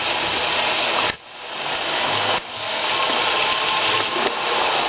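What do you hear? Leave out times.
Tap water running steadily into a bathroom sink and splashing onto a cat lying in the basin.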